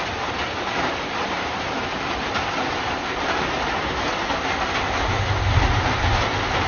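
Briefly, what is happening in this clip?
Steady rain falling.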